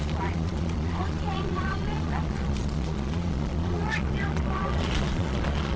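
Loud, steady low rumble of a moving bus's engine and road noise, heard from inside the bus, with muffled voices of other passengers over it.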